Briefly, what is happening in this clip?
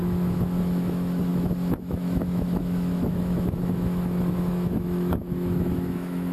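Outboard motor running steadily with the boat underway at speed, with water rushing and slapping against the aluminium hull and wind buffeting the microphone.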